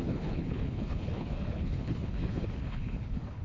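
Mountain bike riding fast down a dirt forest trail, heard from a handlebar-mounted action camera: wind buffeting the microphone over the rumble of the tyres on the dirt. The noise is loud and steady, easing slightly near the end.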